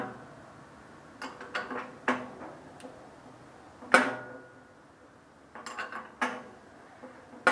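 Wrench on the axle nut at the hub of a bandsaw's upper wheel, giving a dozen or so sharp metallic clinks. The loudest, about three and a half seconds in, and another near the end each ring briefly. The nut is being set to the bearing preload at which the wheel doesn't wobble but spins freely.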